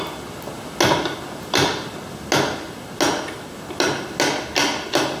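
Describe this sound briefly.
Manual score-and-snap tile cutter working along a mesh-backed sheet of thick glass mosaic tiles: a series of sharp, ringing glass clicks, one tile after another.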